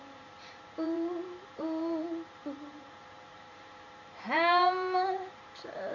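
A woman's voice, unaccompanied, humming a few short, soft notes, then a louder sung note that swoops up into pitch about four seconds in. A faint steady electrical hum runs underneath.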